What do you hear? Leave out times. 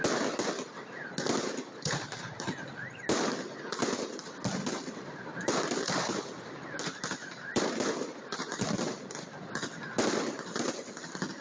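Aerial fireworks bursting in the sky.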